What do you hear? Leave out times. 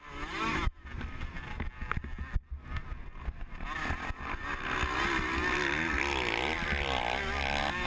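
Motocross bike engine revving up and down through the gears, with brief cuts in the sound several times as the throttle is chopped, over a low wind rumble on the onboard microphone.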